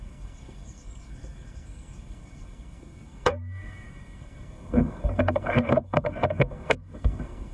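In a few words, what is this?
air rifle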